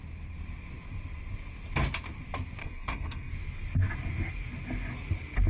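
Heavy thuds and knocks on a boat's wooden deck as a gaffed wahoo lands and thrashes. There are three main impacts: one a little over one and a half seconds in, one about three and a half seconds in, and a short flurry about five and a half seconds in. They sit over the boat's steady background noise.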